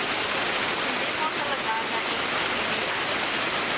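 Steady rushing splash of water from a plaza fountain. Faint voices come in briefly about halfway through.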